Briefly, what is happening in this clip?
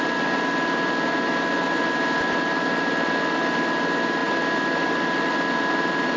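Schweizer 300CBi helicopter's piston engine and rotor system running steadily, heard from inside the cockpit, with two constant high whining tones over the engine noise.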